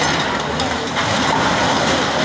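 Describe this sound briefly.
Hyundai excavator's diesel engine running as it demolishes a house.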